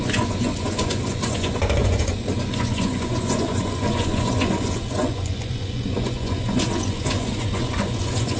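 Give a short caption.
Kitchen tap running into a stainless steel sink, water splashing as a small steel pot is rinsed under it, with scattered light clinks.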